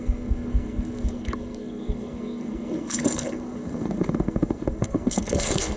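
Water splashing and sloshing at the side of a kayak as a hooked largemouth bass thrashes in weeds and is grabbed by hand, with a quick run of ticks and several short splashes in the second half. A steady low hum runs through the first half.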